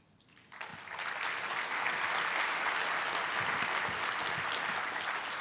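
Audience applauding: the clapping starts about a second in, holds steady, and dies away near the end.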